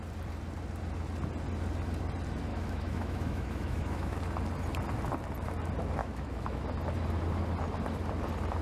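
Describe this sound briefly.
Vehicle driving on a rough dirt and gravel road, heard from inside the cab: a steady low rumble with scattered clicks and rattles.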